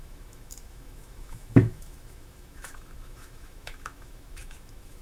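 Light clicks and taps of a small plastic spinning reel and hand tools being handled on a bench, with one louder knock about two seconds in. This is a Shakespeare GX230 reel having its side cover worked off during a strip-down.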